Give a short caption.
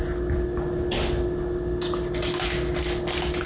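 Trading cards and a foil-wrapped booster pack being handled on a playmat.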